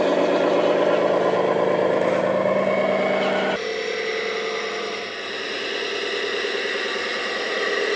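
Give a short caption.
Engine sound of a radio-controlled 1:14-scale-style Mercedes-Benz SK 6x6 tipper truck, running and revving steadily.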